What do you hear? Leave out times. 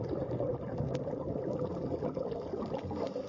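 Scuba diver breathing through a regulator underwater: a short hiss of inhaled air.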